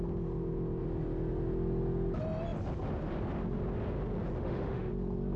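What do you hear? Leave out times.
UTV engine running steadily at cruising speed while driving on a sandy trail.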